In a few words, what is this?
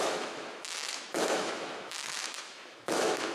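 fireworks cake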